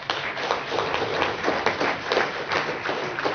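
Audience applauding: a dense, irregular patter of hand claps.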